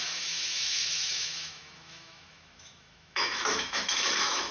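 Foam padding sleeve being pushed along a metal storage-rack peg: a soft rubbing hiss for the first second and a half, then a louder run of scraping rubs and knocks from about three and a half seconds in.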